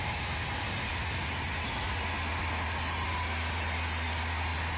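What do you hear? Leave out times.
Train noise: a steady rush of wheels on rail from passing coaches.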